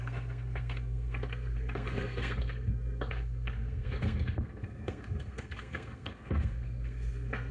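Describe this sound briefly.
Surface noise of a 7-inch record playing in the gap between tracks: scattered crackles and pops from the stylus over a steady low hum.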